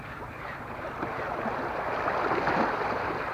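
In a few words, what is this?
sea waves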